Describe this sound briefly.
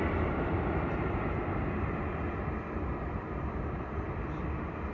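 Jet airliner's engines after takeoff, fading as the plane climbs away: a broad, even rumble that grows steadily quieter, its higher part dying away first.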